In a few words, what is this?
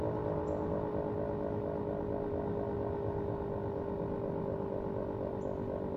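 siren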